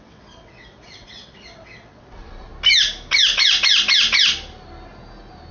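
Indian ringneck parakeet calling: about three seconds in, a loud run of about seven shrill squawks, each a short falling screech, one and then six in quick succession. Faint chirps come before it.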